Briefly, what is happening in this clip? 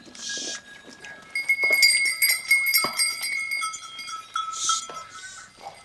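Flock of sheep bleating now and then as it is driven along, with small bells on the animals ringing in steady tones that come and go.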